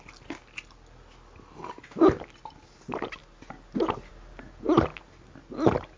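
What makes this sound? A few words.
swallowing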